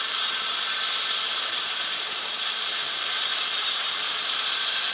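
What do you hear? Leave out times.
Evolution R210SMS sliding mitre saw, with its 1500 W motor and a diamond blade, grinding steadily through a stone coping stone in one long continuous cut.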